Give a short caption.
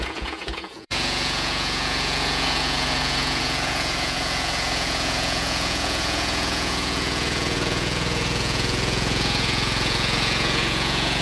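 Small single-cylinder diesel engine converted to run on woodgas, running with a steady firing beat.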